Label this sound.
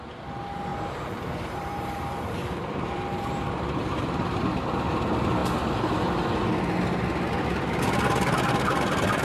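train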